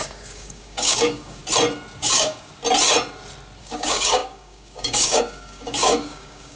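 An Allett Liberty cylinder mower's blades, turned by hand, snipping paper against the fixed bottom blade in a series of short crisp cuts, about one or two a second. It is the paper test of the cylinder-to-bottom-blade setting, here giving a clean scissor cut that shows the cylinder is set correctly.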